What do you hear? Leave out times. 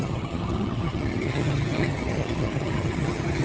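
A line of bicycles rolling past on an asphalt road, with wind rumbling unevenly on the microphone.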